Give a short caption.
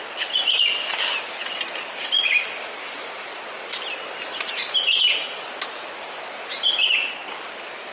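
A bird calling over and over.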